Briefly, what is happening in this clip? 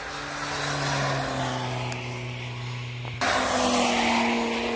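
Motor vehicle engine noise whose pitch slowly falls.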